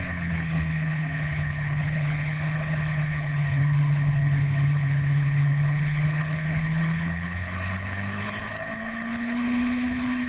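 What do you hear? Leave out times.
BMW S1000RR's inline-four engine under way on track, heard from on the bike, its pitch sweeping up and down as the rider accelerates and eases off through the corners.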